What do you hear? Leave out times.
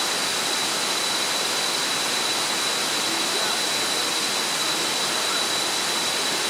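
Rushing water of a river cascading over rocks in a small waterfall: a dense, steady roar of white water that does not change. A thin, steady high-pitched tone sits over it.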